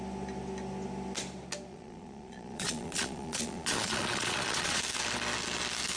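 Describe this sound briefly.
Stick welding with a 7014 rod at 105 amps, turned down so the forged steel hook doesn't melt too fast.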